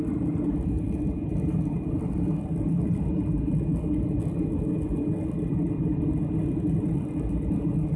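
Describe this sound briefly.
Passenger aircraft cabin noise in flight: the steady low roar of the engines and airflow heard from inside the cabin, with a faint steady high whine above it.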